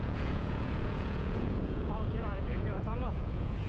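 Steady low rumble of street traffic, with motorcycles passing close by.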